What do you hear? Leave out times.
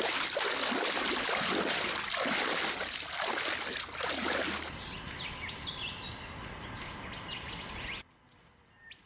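Feet splashing through shallow water as someone wades across a stream.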